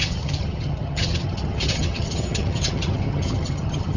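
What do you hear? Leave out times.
A cat chewing food taken from a hand: irregular small clicks and crunches.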